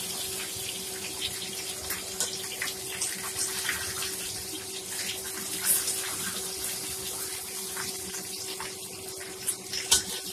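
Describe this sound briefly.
Whole fish frying in hot oil in a stainless steel pan, a steady sizzle, with a few sharp clicks and scrapes of the metal spatula against the pan as the fish is moved.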